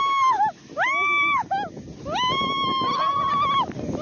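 People screaming with excitement as a toboggan slides down a snowy hill. There are three long high-pitched screams, each rising, holding and dropping off, with a short yelp between the second and third, over the rushing noise of the sled on snow.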